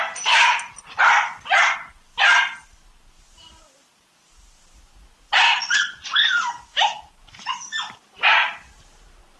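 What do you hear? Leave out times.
Dog barking repeatedly: short barks in irregular runs of two to five, with pauses between the runs.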